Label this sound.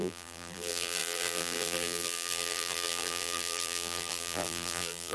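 sizzling food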